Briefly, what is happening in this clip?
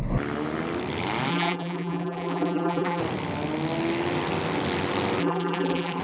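Several demolition derby car engines revving hard at once, their pitches rising and falling as the cars accelerate and back off, with a few short bangs.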